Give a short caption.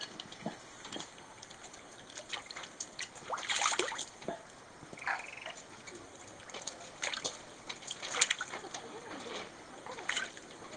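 Red-crowned crane shaking and dipping a fish in shallow water with its bill, tearing it apart to make it easier to eat: irregular splashes and sloshes.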